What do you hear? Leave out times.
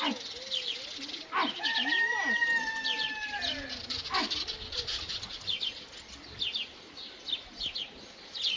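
Animal calls in a rural yard.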